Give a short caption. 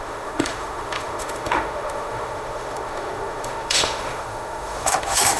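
Steel shashlik skewers clacking as they are loaded with raw meat and laid on a plastic tray: a few separate sharp knocks.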